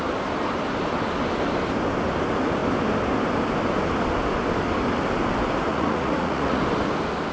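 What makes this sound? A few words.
ocean surf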